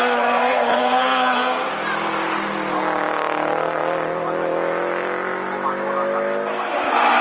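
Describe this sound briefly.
Hillclimb race cars passing one after another at full throttle, each engine revving up and dropping back at every gear change.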